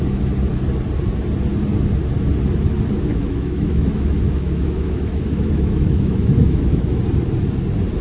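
Diesel engine of a loaded light dump truck running as it drives slowly along a dirt haul road, a low steady rumble with a faint engine hum.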